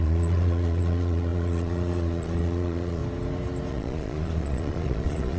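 Side-by-side UTV engine running at a steady speed as it drives along a dirt trail: an even drone over a deep low hum.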